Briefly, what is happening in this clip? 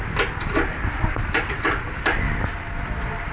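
Irregular metallic clicks and taps of a spanner working on the fittings of a JCB 3DX backhoe loader.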